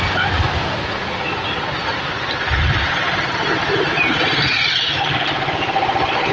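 Motorcycle ridden slowly in street traffic: its engine running at low speed under wind and road noise, with the traffic swelling briefly about four and a half seconds in as a motorcycle tricycle goes past.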